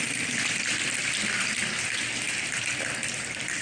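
An audience of many people snapping their fingers: a faint, scattered crackle of small clicks, like rain, that thins out towards the end.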